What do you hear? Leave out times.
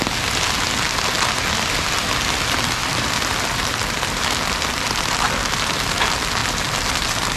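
Heavy freezing rain falling, a dense steady wash of drops striking surfaces.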